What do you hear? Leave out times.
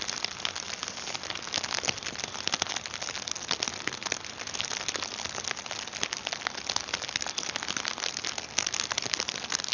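Rain mixed with wet snow falling, a steady dense crackle of many small drops.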